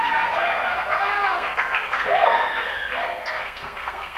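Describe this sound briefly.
Several voices overlapping.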